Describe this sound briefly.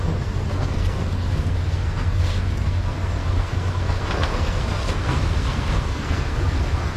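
Steady low hum of a vessel's engine carrying across harbour water, with wind noise on the microphone.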